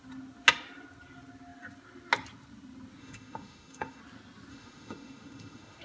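Wooden spoon stirring a thick fruit mixture in a saucepan, knocking against the pan in a few sharp, irregular taps, the loudest about half a second in.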